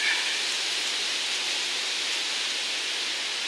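Steady, even hiss of forest ambience: wind rustling through the treetops.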